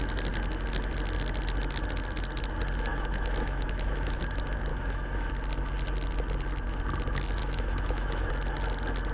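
Motorcycle engine running steadily at low riding speed, heard through a camera strapped to the bike, with a constant low hum and a fast run of small ticks.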